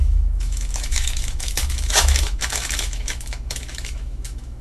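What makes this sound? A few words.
card pack wrapper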